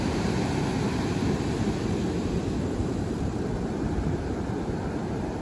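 Ocean surf breaking and washing up onto a sandy beach: a steady low rush of water with no letup.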